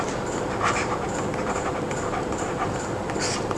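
Steady background hiss with a faint hum and a couple of soft taps: the room and microphone noise under a pause in a recorded talk.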